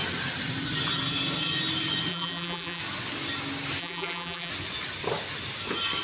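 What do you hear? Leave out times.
A steady hiss.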